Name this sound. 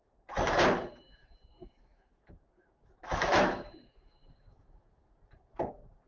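stapler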